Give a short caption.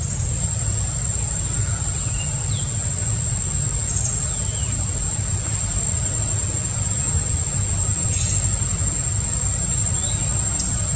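Insects buzzing in one steady high-pitched tone, over a constant low rumble, with scattered faint short chirps.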